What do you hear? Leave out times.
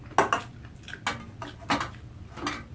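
A metal spoon clinking against a brass rice bowl and metal dishes as food is scooped: about half a dozen short, light clinks.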